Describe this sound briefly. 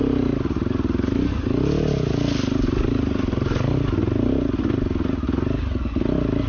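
Off-road trail motorcycle engine revving up and down under load, with a few sharp knocks.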